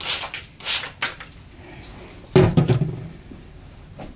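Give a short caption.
Handling noises: four short scratchy rustles in quick succession.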